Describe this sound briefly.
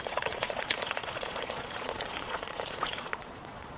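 Scattered clicks and crackles as a wooden stick stirs soup in an aluminium mess tin over a campfire.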